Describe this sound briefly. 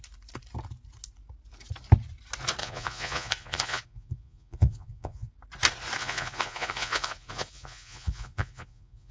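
Clear plastic sleeves and cellophane-wrapped stationery packs crinkling and rustling as hands sort and stack them, with light taps and clicks as packs are set down.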